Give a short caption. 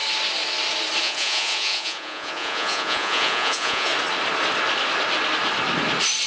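Large circular sawmill blade ripping lengthwise through a log on the moving carriage.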